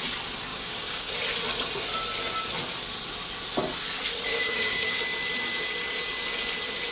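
Hot water running from a kitchen faucet onto a cast iron skillet and into a stainless steel sink as the pan is scrubbed with a dish brush: a steady hiss of water. A faint high whistle joins in about halfway through.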